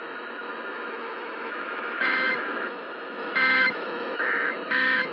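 AM radio reception through a small radio speaker: steady hiss with a faint constant whine, broken by five short bursts of buzzy two-tone warble, each about a third of a second long, spaced roughly a second apart.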